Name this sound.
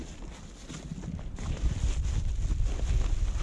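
plastic bag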